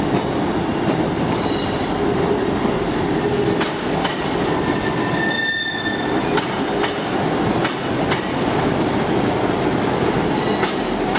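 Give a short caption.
Diesel multiple unit passing at low speed, its engine running steadily, with its wheels clicking over rail joints and giving short high squeals on the curved track.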